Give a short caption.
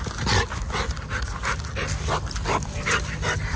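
A Rottweiler panting hard while it noses and mouths a ball.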